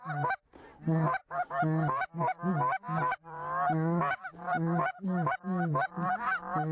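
Hunters team-calling on hand-blown Canada goose calls at a passing flock: loud, rapid, overlapping honks and clucks, alternating a low note with higher sliding notes, almost without a pause.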